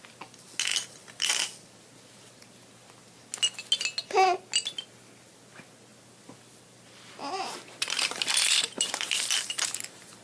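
Infant babbling and cooing in short sliding sounds, with plastic baby toys clinking and rattling as they are handled; the clatter is busiest and loudest in the last few seconds.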